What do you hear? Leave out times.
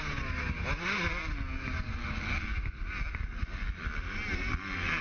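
Kawasaki KX125 125cc two-stroke single-cylinder motocross engine, heard from on the bike, revving up and dropping back over and over as the rider accelerates, shifts and rolls off for corners and jumps.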